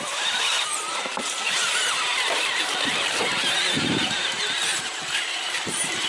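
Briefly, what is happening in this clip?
Small electric motors and gear drives of radio-controlled scale rock crawler trucks whining as they creep over rocks, with a few sharp clicks and knocks from the trucks on the stones.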